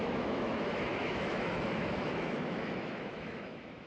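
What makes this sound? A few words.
jet engine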